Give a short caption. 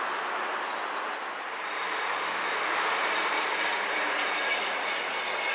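Vintage AEC Regent RT double-decker bus driving past close by, its diesel engine drone and road noise swelling and fading as it passes, among other street traffic.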